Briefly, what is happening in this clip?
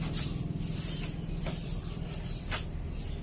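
Soft grass broom brushing across a shop floor.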